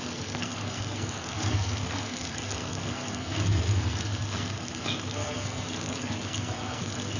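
Water at a rolling boil in a pan, bubbling steadily, with louder splashes about one and a half and three and a half seconds in as spoonfuls of tekwan dough are dropped in.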